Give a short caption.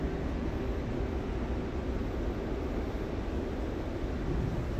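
Steady low rumble of ship's machinery with a constant hum, carrying through the empty steel cargo hold, with faint footsteps on the steel stairs.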